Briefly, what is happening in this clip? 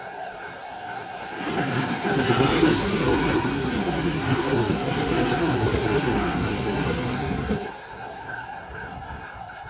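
Level-crossing alarm bell ringing steadily while a Tobu Noda Line electric train passes over the crossing.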